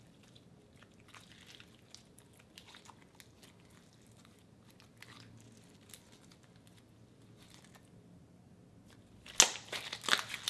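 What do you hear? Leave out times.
Pink slime being kneaded and squeezed by hand: faint sticky crackles.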